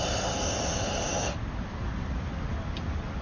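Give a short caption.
Aerosol engine and fuel-system cleaner spraying from the can in hissing bursts.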